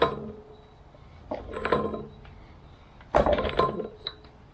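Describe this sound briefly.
Large Kobalt channel-lock pliers clinking and scraping on a brass hose-barb fitting as it is tightened by hand into a pressure-washer pump's brass inlet.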